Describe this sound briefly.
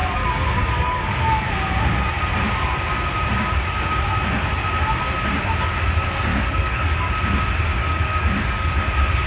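Osaka Monorail 3000-series train running along its track beam, heard from inside the car.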